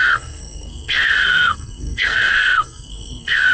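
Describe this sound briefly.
Tropical rainforest ambience with insects buzzing steadily.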